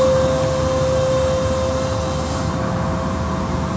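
Automatic tunnel car wash machinery running: motors hum with a steady whine and a low rumble while spinning cloth wash strips sweep over a car.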